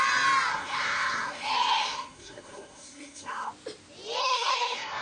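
A class of children reciting a lesson text in unison, chanting a short line in slow, drawn-out syllables, then starting the next line after a pause of about two seconds.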